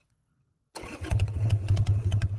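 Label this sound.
motorcycle engine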